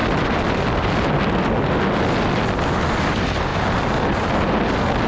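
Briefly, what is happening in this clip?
Steady wind rush over the microphone of a camera on a KTM sport motorcycle riding at speed on a wet road, with the bike running and its tyres on the wet tarmac underneath.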